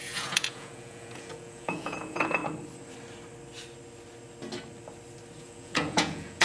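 Metal clinks and knocks as a long metal bar is handled and set into a steel milling vise on the mill table, a few separate clinks with a quick cluster near the end. A faint steady hum runs under the middle of it.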